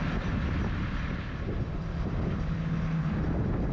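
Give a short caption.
Strong wind buffeting the microphone, with a heavy machine's engine idling steadily underneath.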